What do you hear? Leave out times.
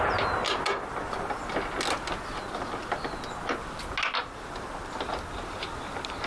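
Hand tool and metal fastenings clicking and knocking as the headlight bolts of a MINI R53 are undone.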